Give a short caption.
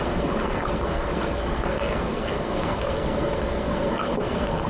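Close-miked chewing and mouth sounds while a fork cuts through a pancake and taps against the tray.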